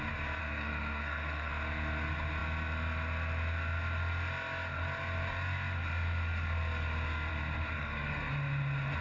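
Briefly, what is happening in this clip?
Stock car's engine heard from inside the cockpit, running loud and steady.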